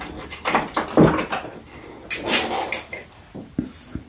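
Brief handling noises from the steel plane iron and its packing being taken out and turned over in the hands: a few short rustles and knocks with a faint high metallic ring about two and a half seconds in.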